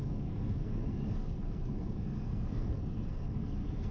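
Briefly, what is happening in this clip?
Steady low road and engine rumble of a car driving along a highway, picked up by a dashcam in the cabin.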